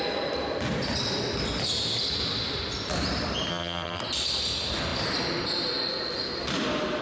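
Basketball game sounds in a gym hall: a ball bouncing on the court floor several times, and sneakers squealing on the floor in short, high-pitched squeaks.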